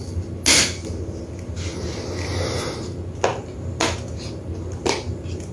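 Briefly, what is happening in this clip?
Hard plastic parts of a Xiaomi Mi Vacuum Cleaner Mini handheld vacuum being fitted and unlatched by hand: about six sharp clicks and snaps.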